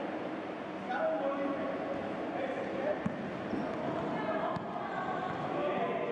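A basketball bouncing on an indoor court with a few sharp knocks, over a steady background of kids' voices talking.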